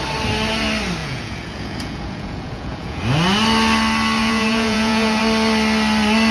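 Chainsaw running: it winds down about a second in, then is throttled up quickly near the middle and held at high speed to the end.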